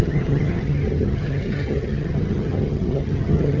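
Low, uneven rumble of a moving amusement-ride car running along its overhead track, mixed with wind on the microphone.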